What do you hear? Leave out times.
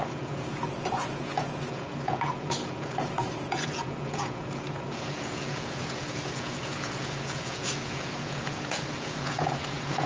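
Green peppers sizzling in soy sauce in a ceramic-coated frying pan while a spatula stirs and tosses them, with irregular clicks and scrapes of the spatula against the pan over a steady frying hiss.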